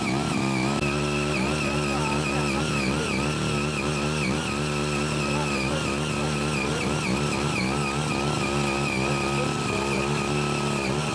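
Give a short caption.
Small engine of a CY80 mini rotary tiller running steadily under load as its six rotary tines churn through weedy soil, its note wavering slightly.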